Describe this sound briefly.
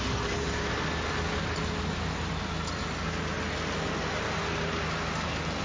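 Steady road-vehicle noise of a car running, engine and tyres.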